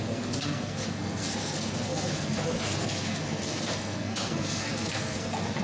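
Steady background noise with a scatter of short clicks and knocks, the sharpest about four and a half seconds in.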